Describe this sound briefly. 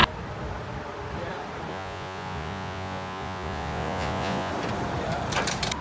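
Road traffic noise.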